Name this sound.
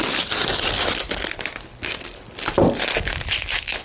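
packing tape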